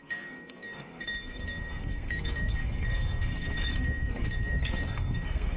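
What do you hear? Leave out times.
Mountain bike rolling fast down a dry dirt trail: the bike rattles and clicks over the rough ground while the tyres run on dirt.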